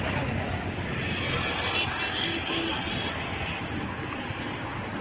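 Steady drone of passenger-launch engines and river traffic, a continuous noisy rumble with no distinct events.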